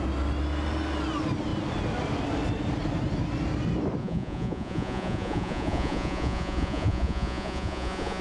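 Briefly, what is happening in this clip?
Hong Kong double-decker electric tram running along its tracks, heard from the upper deck: a steady rumble and low hum with several high whines that rise and fall.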